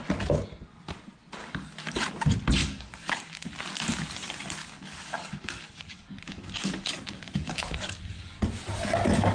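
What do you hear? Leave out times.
A cardboard shipping box being opened and emptied by hand: the cardboard flap and insert rubbing and scraping.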